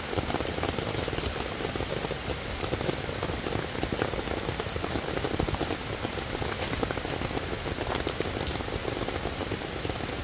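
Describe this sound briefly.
Steady rain falling on leaves and wet ground, with scattered drip ticks.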